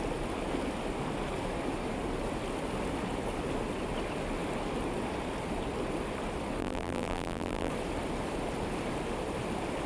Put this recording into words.
Beside the creek, Stream sound, Traffic sound, Birds sound, Binaural recording, SoundDevice MixPre 6 +RODE NT-SF1 Bin+LR